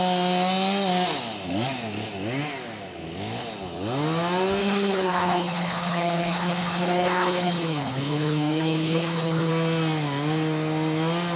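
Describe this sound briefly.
Two-stroke chainsaw cutting up a fallen tree limb.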